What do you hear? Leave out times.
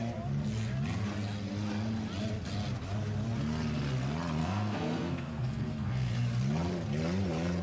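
Off-road competition 4x4's engine revving hard and unevenly as it is driven over a dirt course, its pitch climbing and falling repeatedly with short drops in level, with a voice over it.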